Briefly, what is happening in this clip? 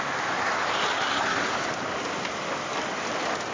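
Strong storm wind rushing with rain, the inflow wind near a violent tornado.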